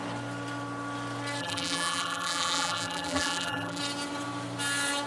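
Jointer running: its motor comes up to a steady whine in the first moments, then the cutterhead planes a rough cypress board pushed across it, adding a hissing cut for about three seconds near the middle, taking off about a thirty-second of an inch.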